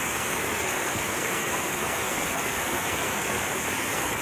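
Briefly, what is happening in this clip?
Small, fast mountain stream rushing over rocks and little cascades: a steady, even rush of water.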